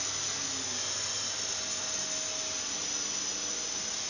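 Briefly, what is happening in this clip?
Vacuum cleaner running steadily with a high-pitched motor whine as it is pushed over the floor.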